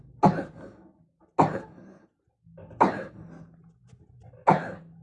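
A child coughing four times, short sharp coughs about a second or more apart.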